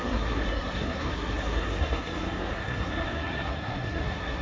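Formation of Bell 412 and Bell 212 twin-turbine utility helicopters flying past, a steady loud rotor rumble with a thin, steady high whine above it.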